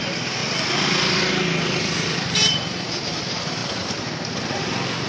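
Outdoor street noise: a steady traffic hum with a brief high-pitched tone, like a horn, about two and a half seconds in.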